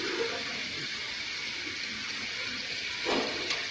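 Jackfruit chips frying in hot coconut oil in a steel kadai: a steady sizzling hiss. The chips have changed colour and are nearly done. A brief scrape comes about three seconds in.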